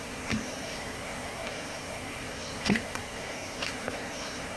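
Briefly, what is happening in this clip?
A hand tool chopping into a tree stump and its roots: about a dozen sharp, single blows at uneven intervals.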